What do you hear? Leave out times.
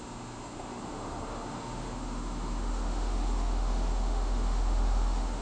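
Bryant Legacy Line heat pump outdoor unit running in a defrost cycle: a steady hum.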